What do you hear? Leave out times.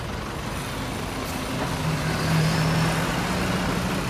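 Truck-mounted aerial work platform running with its boom moving under power.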